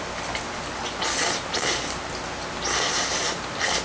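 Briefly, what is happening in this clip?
Close-up slurping of noodles from spicy malatang broth: about four short, hissy slurps, with chewing between them.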